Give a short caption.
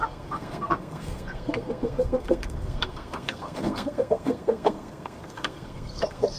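Farm poultry clucking and calling, with scattered sharp clicks and knocks from hands working in a tractor's engine compartment.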